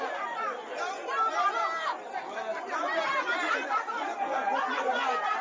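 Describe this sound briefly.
A crowd of people shouting and yelling over one another, with many loud high cries.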